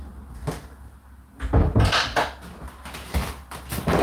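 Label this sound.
knocks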